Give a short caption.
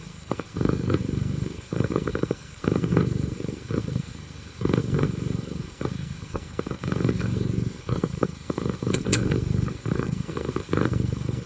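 Seal-point Siamese cat purring close to the microphone, in repeated stretches with short dips between them as it breathes in and out.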